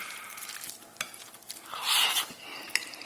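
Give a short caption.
Chopsticks mixing rice with chili oil, potato and lamb in a ceramic bowl: soft, wet stirring with light clicks against the bowl.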